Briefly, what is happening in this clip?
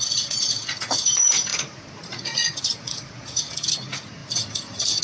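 Light metal-on-metal clinks and taps as galvanized iron sheet shims and the wheel bearing are worked into a motorcycle's aluminium rear brake-drum hub. They come in irregular clusters.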